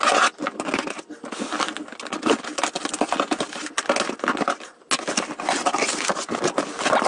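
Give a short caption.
Cardboard produce box being opened by hand: tape tearing and cardboard flaps and paper rustling and crinkling in irregular scrapes and clicks.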